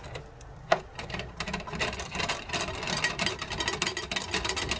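Steel nuts and washers being spun by hand along a threaded rod, a fast irregular run of small metal clicks and rattles, with one sharper click about half a second in.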